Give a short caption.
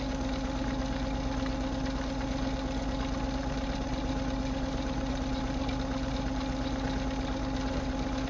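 Miele Softtronic toy washing machine's replacement motor and drum running fast with a steady hum.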